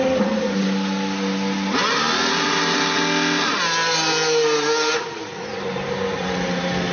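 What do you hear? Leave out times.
Formula 1 car's V6 turbo-hybrid engine running at low speed in the pit lane.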